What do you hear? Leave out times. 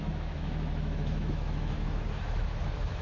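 A motor engine running nearby with a steady low hum.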